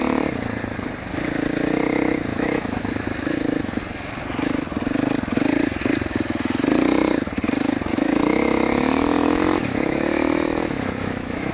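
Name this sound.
dirt bike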